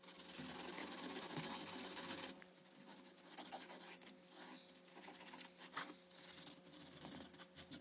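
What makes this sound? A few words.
sandpaper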